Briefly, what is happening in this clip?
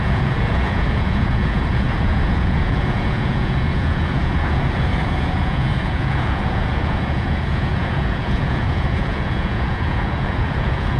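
Freight train of tank cars rolling past: a steady rumble of steel wheels on rail that does not let up.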